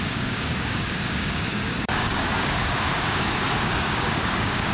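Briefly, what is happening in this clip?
Steady rushing of whitewater rapids below a river dam.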